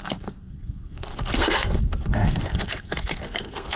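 A frog lure being cast with a fishing rod and reel: a short swish about one and a half seconds in, with several sharp clicks around it.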